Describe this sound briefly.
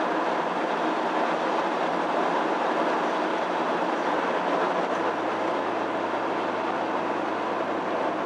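Car interior driving noise.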